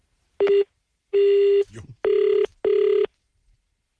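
Telephone line tones after a hang-up: a click with a short beep, a longer steady tone, then a double-ring ringback tone (two short beeps close together) as the number rings again.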